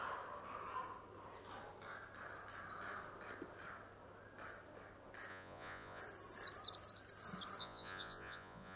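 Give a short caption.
Red-backed fairywren singing.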